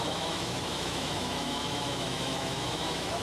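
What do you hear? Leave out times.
A woodworking power machine running steadily, a loud even noise with a constant high whine.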